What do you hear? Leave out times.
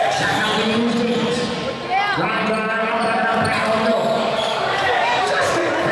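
A basketball being dribbled on a hardwood gym court during a game, its bounces mixed with constant overlapping voices of players and spectators, echoing in a large hall.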